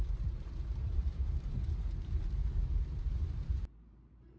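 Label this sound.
car interior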